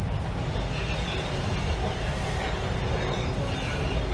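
TTC subway train in motion, heard from inside the car: a steady low rumble of the train running on the rails.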